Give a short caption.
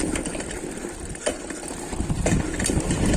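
Mountain bike ridden downhill over a rough dirt trail: a steady rumbling rush with frequent sharp clicks and rattles from the bike.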